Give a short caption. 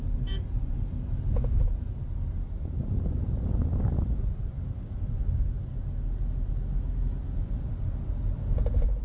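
Cabin noise of a Hyundai i20 on the move: a steady low road rumble.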